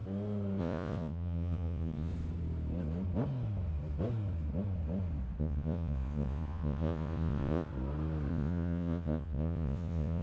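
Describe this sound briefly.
Yamaha MT-09's inline three-cylinder engine heard from the saddle, revving up and falling back again and again as the throttle is opened and closed at low speed in traffic.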